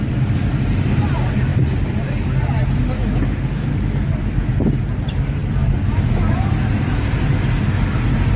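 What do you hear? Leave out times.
Steady low rumble of a car's engine and tyre noise heard from inside the cabin while moving slowly in traffic.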